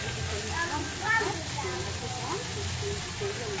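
Several people talking in the background over a steady sizzle of food cooking on a teppanyaki griddle.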